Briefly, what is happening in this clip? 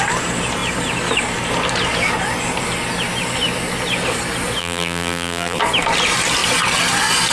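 A flock of young Indian Giant chickens peeping and cheeping, many short falling chirps over one another.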